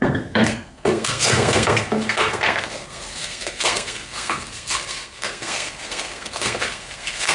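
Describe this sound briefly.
Unpacking an IKEA Världsligt plant pot: cardboard box and packing rustling and scraping in irregular bursts, with small knocks and clicks as the clear glass bowl is handled.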